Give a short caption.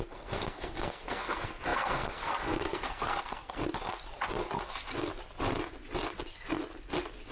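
Person biting and chewing chunks of frosty shaved ice: a dense, steady run of crisp crunches and cracks.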